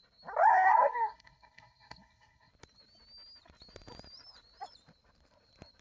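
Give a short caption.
Hunting hound whining and yelping at an armadillo's burrow.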